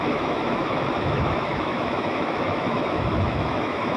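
Steady rushing hiss of background noise, with a few faint low bumps.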